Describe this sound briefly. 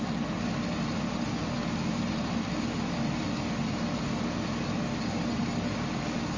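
Sonofresco fluid-bed coffee roaster running: the hot-air blower gives a steady hum and whoosh while the beans tumble in the glass chamber. The beans are still in the early drying stage, turning from green to yellow, so no cracking is heard yet.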